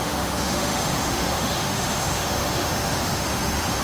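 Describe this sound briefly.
Outdoor riverside ambience: short bird chirps scattered over a steady low background noise.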